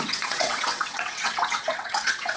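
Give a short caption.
A stick stirring water in a plastic bucket while wallpaper paste flakes are poured in, the water swishing around.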